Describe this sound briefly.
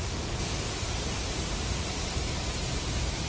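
Steady, loud rushing of a 45-metre waterfall plunging into its pool, heard close from the rim.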